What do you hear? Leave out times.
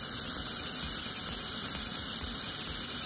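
Steady machine noise: a low hum with a bright, even hiss that does not change.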